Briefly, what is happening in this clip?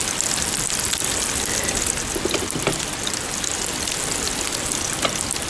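Effervescent reactor pod fizzing as it dissolves in a beaker of water: a faint, steady crackle of many tiny bubbles popping as the foam rises.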